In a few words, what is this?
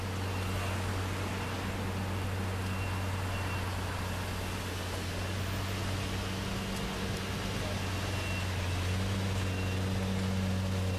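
car engine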